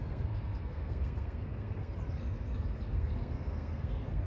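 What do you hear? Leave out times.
Steady outdoor background rumble and hiss.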